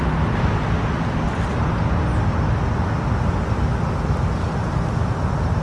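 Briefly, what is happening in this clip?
Steady rushing hum of distant road traffic, with a faint high insect drone and a few short, high chirps.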